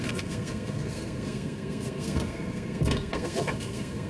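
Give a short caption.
Handling noise as a ribbed serpentine belt is fed by hand around the engine's pulleys: steady rustling.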